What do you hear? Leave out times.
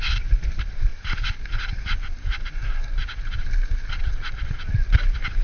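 Mountain bike ridden fast over a leaf-covered dirt trail: wind rumbling on the microphone and the bike rattling over the ground, with the rider breathing hard.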